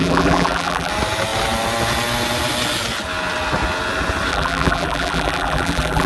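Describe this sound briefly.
Yamaha RX135's two-stroke single-cylinder engine accelerating hard through the gears.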